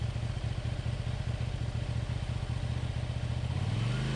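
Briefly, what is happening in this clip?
1985 Honda VT250F Integra's 250 cc V-twin engine running steadily.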